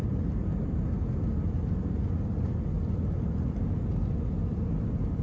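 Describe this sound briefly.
Airbus A320 cabin on the takeoff roll and climb-out, heard from a window seat over the wing: a steady, loud rumble of the jet engines at takeoff power.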